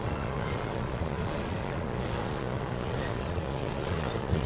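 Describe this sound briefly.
Covered hopper cars of a freight train rolling over a steel trestle: a steady rumble of steel wheels on rail with scattered clicks from the rail joints.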